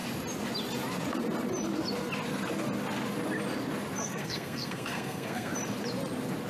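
Small birds chirping intermittently over steady outdoor background noise, with a brief louder rustle about one and a half seconds in.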